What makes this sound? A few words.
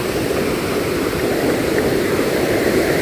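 creek rapids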